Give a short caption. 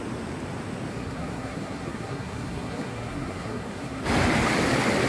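River water rushing over rocks in small rapids, a steady rush.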